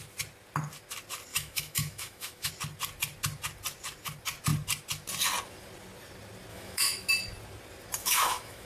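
Stone pestle pounding chilies and shallots into a paste in a stone mortar, a quick steady run of strikes about five a second. In the second half a spoon scrapes the paste out of the mortar, with a couple of sharp taps.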